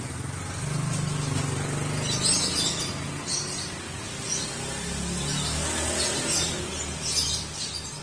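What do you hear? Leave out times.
A low engine hum that swells and fades a few times, with short high-pitched chirps scattered through.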